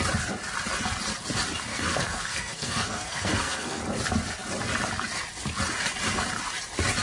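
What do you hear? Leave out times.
A plastic-gloved hand mixing raw chicken wings in a ketchup marinade in a bowl.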